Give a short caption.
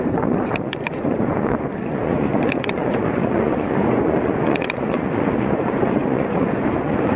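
Cyclocross bike ridden over rough ground: a steady rumble of tyres and rattling from the bike, broken by scattered sharp clicks and knocks.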